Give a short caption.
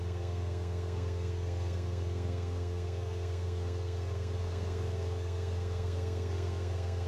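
Single-engine floatplane's engine and propeller droning steadily in cruise flight, heard inside the cabin.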